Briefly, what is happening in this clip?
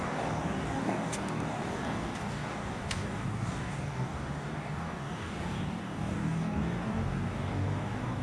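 Road vehicle noise.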